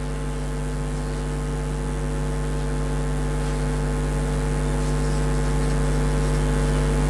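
Steady low electrical hum with a stack of overtones, growing slightly louder.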